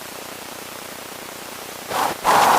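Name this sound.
river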